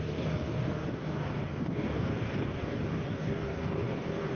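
Truck engine and road noise heard from inside the cab while driving, a steady low rumble.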